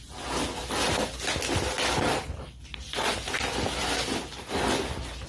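Clear plastic bag and yellow padded mailer envelope crinkling and rustling irregularly, with sharper crackles now and then, as a cat pushes its head into the envelope with the bag hanging from its neck.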